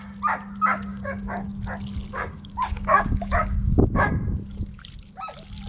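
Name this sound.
dog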